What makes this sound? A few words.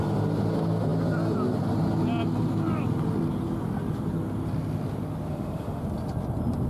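engine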